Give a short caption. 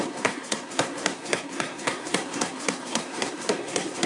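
Power hammer with drawing dies striking a red-hot mild steel bar to draw a taper.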